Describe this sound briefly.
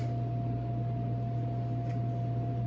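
Steady low machine hum of commercial kitchen equipment, with a constant faint whine above it; three faint clicks are spread through it.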